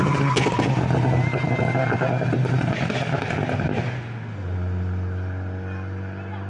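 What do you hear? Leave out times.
Rally car engines revving hard up a hill road, the pitch stepping and gliding up and down through gear changes.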